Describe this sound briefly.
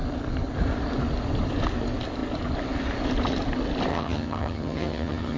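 Mountain bike rolling down a rocky dirt trail, with wind on the microphone, tyre noise and scattered knocks and rattles over bumps. An annoying squeaking comes from the bike.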